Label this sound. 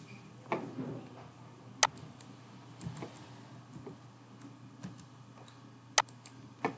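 computer keyboard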